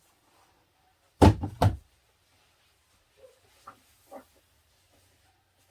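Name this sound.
thump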